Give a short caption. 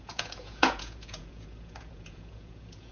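Irregular sharp plastic clicks and snaps as the edges of a clear plastic container holding a tarantula are snapped off.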